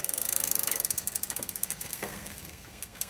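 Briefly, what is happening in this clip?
Bicycle drivetrain spinning in a work stand, with a rag held against the cassette: a fast, steady ratcheting tick of chain and rear hub running over the cogs.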